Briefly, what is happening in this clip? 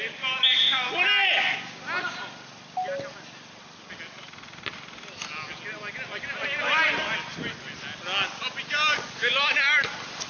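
Men's voices shouting and calling to each other during a football match, in several short bursts.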